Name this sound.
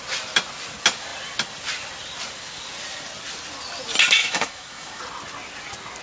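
frying oil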